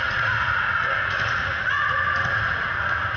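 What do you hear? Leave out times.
Echoing gymnasium ambience during a volleyball game: a steady wash of distant players' and onlookers' voices and calls, with scattered short sharp squeaks and knocks.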